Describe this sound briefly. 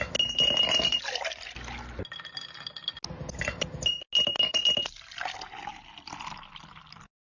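Clinking of glass, with brief ringing tones, in several short segments broken by abrupt cuts.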